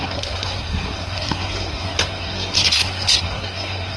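Paper rustling as the pages of a Bible are turned to a new passage: a few short, soft rustles about two and three seconds in, over a steady low hum.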